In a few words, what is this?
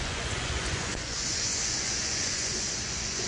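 rain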